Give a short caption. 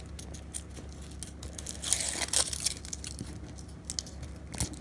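Thin foil wrapper of a Kinder Surprise chocolate egg being peeled and torn off by hand.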